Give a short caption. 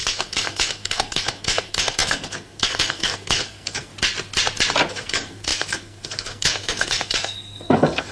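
Manual typewriter typed in quick runs of keystrokes.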